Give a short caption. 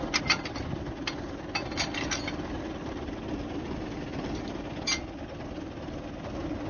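Tractor engine idling steadily.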